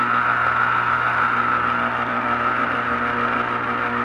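Electric citrus juicer running with a steady motor whir, its reamer spinning under a lemon half pressed down onto it.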